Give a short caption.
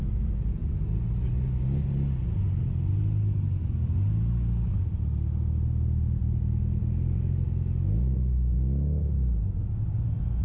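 Modified cars' engines and exhausts rumbling as they drive slowly past in a line, the engine note rising and falling a few times as they pull on.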